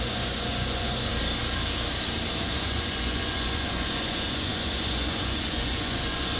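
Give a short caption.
Steady, loud machinery drone with a deep rumble and a few faint steady tones: supermarket refrigeration compressor racks and their equipment running in the machine room.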